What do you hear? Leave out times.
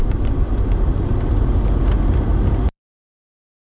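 Vehicle driving along a dirt road, heard from inside the cabin: a steady low rumble of engine and tyres, with a few faint ticks.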